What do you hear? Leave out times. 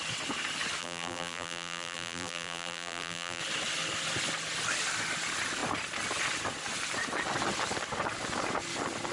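A boat's engine running steadily under way, with wind buffeting the microphone and irregular splashes of water.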